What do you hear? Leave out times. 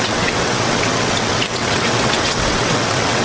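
Steady hiss of kitchen background noise, with faint scattered clicks and rustles from gloved hands rounding balls of pizza dough in a floured tray.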